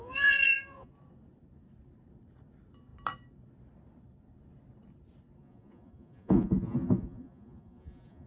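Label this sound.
cat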